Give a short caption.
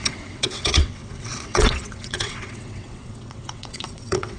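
Small plastic digging tools scraping and picking at a soft, wet excavation bar in a glass dish of water, with scattered sharp knocks and clicks of plastic against the bar and the glass.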